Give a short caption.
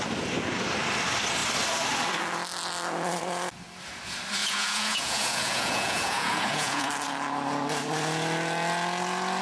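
Subaru Impreza WRC rally car's turbocharged flat-four engine at full throttle, revving up and changing gear several times as it accelerates away at speed.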